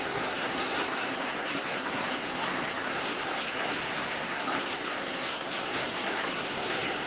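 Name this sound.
water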